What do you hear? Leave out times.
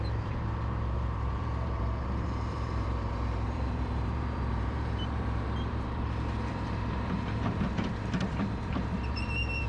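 Engine of a heavy machine running steadily.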